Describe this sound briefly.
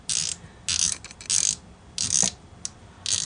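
Front drag knob of a PENN Fierce II spinning reel being twisted tight by hand.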